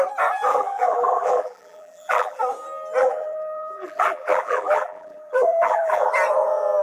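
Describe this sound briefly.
Several dogs howling together in a long, drawn-out chorus, their overlapping voices rising and falling in pitch.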